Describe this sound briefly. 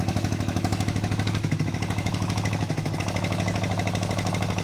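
Single-cylinder diesel engine of a riding two-wheel tractor chugging steadily as its cage wheels till a flooded rice paddy, with a fast, even beat.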